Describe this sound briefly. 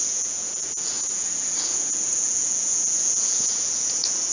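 Steady high-pitched insect chorus.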